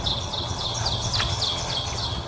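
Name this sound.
bird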